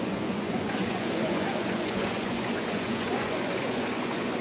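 Water rushing steadily over rocks and cascading down stone steps into a shallow stream, a little louder from about a second in.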